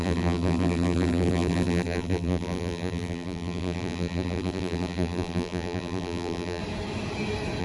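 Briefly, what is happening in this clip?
Freight train of covered hoppers, tank cars and autoracks rolling past close by.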